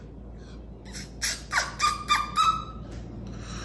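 Moluccan cockatoo giving a quick run of five or six short calls about a second in, some sliding down in pitch and some held briefly on one note, the last the loudest.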